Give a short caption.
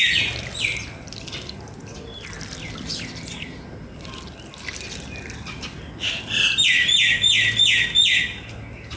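House sparrows chirping in two quick runs of rapid, repeated chirps.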